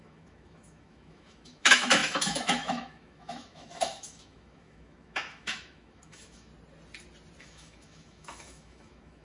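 Kitchen sink handling noise: a brief rush of about a second, about two seconds in, then a few light knocks and clicks as a plastic shaker bottle is handled.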